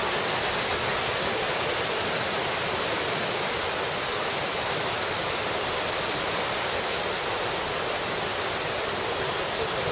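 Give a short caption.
Steady rush of a fast tidal current swirling in whirlpools and breaking into white water.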